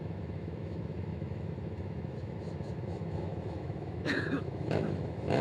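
Several racing quad (ATV) engines idling together in a low, steady rumble, with a few short louder sounds in the last two seconds.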